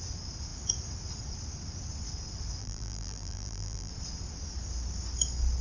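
A few sharp computer mouse clicks, one about half a second in and two close together near the end, over a steady high-pitched hiss. A low rumble rises near the end.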